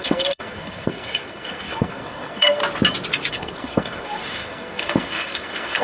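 Scattered light clinks and taps of spoons and tea glasses against metal dishes as people eat from a shared tray, with a few soft knocks.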